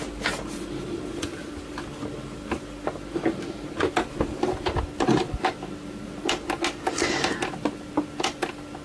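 Irregular clicks and taps from handling fabric and the controls of a Brother computerized sewing machine fitted with a gathering foot, as the fabric is set under the foot. The machine is not yet sewing. A faint steady hum runs underneath.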